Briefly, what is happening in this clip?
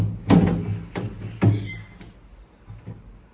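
Clear plastic fridge tray knocking and clattering against the fridge's inner shelf rails as it is fitted into place.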